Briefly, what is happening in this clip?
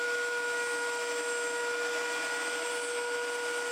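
Router spindle of a homemade CNC router running with a steady high whine as its bit carves lettering into a wooden sign.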